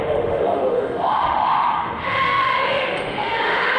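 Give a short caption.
A group of girls' voices chanting a team cheer together in long drawn-out calls, echoing in a large gym.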